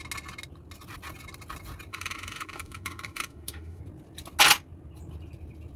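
A small can of baking powder being handled: quick scratching and scraping as the lid is worked and a spoon scoops and levels the powder. One short, sharp knock comes a little past two-thirds of the way through, over a low steady hum.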